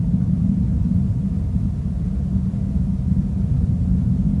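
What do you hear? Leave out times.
Steady low rumble of outdoor background noise, with no distinct calls or bangs.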